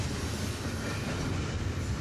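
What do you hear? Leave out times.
A BNSF freight train's boxcars and double-stack container cars rolling past close by, a steady heavy rumble with the repeated clacking of steel wheels on the rails.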